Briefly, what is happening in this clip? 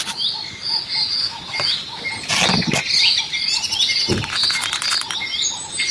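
Plastic toy fruit and vegetable pieces knocked and clattered about, with a few short loud rips as their Velcro-joined halves are pulled apart. Crickets chirp steadily in the background, and birds chirp now and then.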